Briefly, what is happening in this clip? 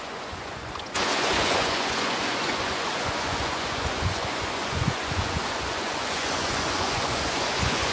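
Steady rushing noise of wind and small sea waves lapping, with wind buffeting the microphone in irregular low thumps.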